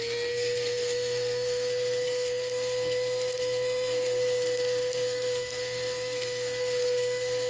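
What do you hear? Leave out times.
Wancle electric blade coffee grinder grinding dried habanero peppers to powder.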